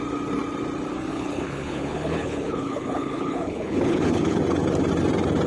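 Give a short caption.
Motorcycle engines running at low speed on a rough dirt track.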